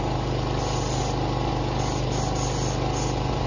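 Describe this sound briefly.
Compressed-air paint spray gun hissing in repeated bursts as it is triggered on and off, over the steady hum of a small engine running throughout.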